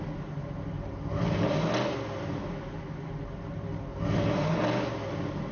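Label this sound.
car engine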